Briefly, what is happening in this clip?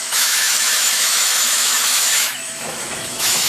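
Dyson Airstraight in wet-hair mode blowing hot air: a loud, steady hiss of fast airflow with a thin high fan whine.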